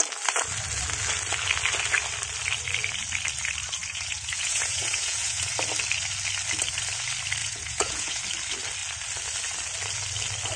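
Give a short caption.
Pieces of aar catfish frying in hot mustard oil in an aluminium kadai, sizzling with many small spits and pops, and a spatula scraping the pan as the pieces are lifted out.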